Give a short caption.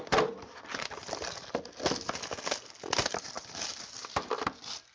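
Hands handling trading-card boxes and wrappers: a busy run of crinkling, rustling and light clicks and knocks.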